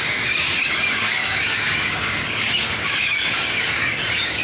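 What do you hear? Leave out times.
A flock of wild parrots squawking and chattering, many birds calling at once into a continuous din.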